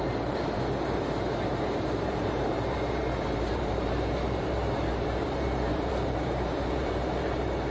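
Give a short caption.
Steady cabin noise of a Boeing 757-200 in flight: the wing-mounted turbofan engine and the airflow, heard from a window seat beside the engine as an even rush with a low hum underneath.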